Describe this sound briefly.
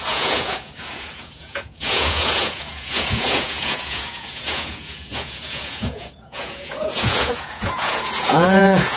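Thin plastic bag rustling and crinkling as it is handled and folded, in irregular crackly bursts.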